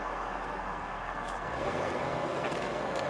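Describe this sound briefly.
A 1993 Chevrolet Corvette's 5.7-litre V8 idles steadily, with a deep exhaust rumble.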